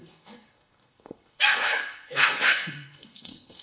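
A dog barking: a quick run of two or three sharp barks starting about one and a half seconds in.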